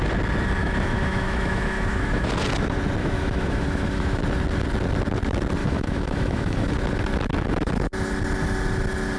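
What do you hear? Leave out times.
Motor of a MOB rescue boat running steadily at speed, mixed with wind buffeting the microphone and the rush of water off the hull.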